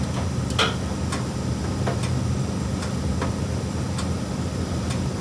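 Logs burning in a closed wood-burning stove, crackling faintly with scattered small snaps and one louder pop about half a second in, over a low steady hum.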